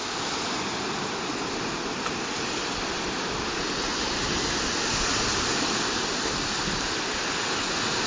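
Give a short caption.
Black Sea surf breaking on a sandy beach: a steady wash of large waves.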